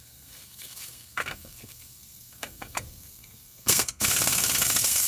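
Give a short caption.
Campbell Hausfeld air impact wrench with a 30 mm impact socket run on the front differential pinion nut.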